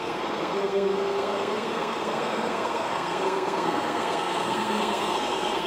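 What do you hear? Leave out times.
Radio-controlled scale model trucks and construction machines working, with steady truck-like engine sound and a dense mechanical running noise.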